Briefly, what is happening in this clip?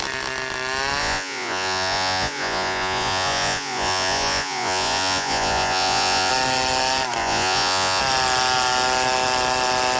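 Large two-stroke chainsaw idling.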